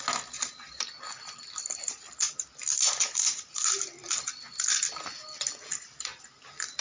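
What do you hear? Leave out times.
Pani puri being eaten close to the microphone: crisp, hollow puri shells cracked and crunched, with chewing.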